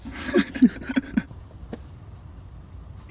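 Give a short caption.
A man coughing after inhaling from a vape pen.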